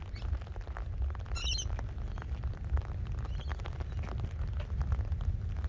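Wind buffeting the microphone in a steady low rumble, with a bird's short warbling call about one and a half seconds in.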